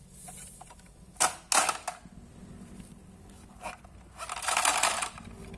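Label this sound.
plastic toy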